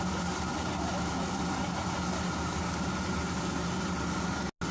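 Steady engine drone and road noise heard inside a Scania CN270UB city bus as it drives slowly along a street. The sound drops out for a split second near the end.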